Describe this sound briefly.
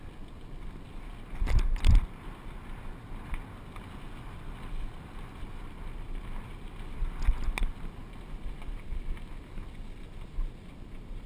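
Steady rushing of a Fuji hardtail mountain bike rolling fast down a dirt trail, with sharp knocks and rattles as the bike jolts over bumps and rocks.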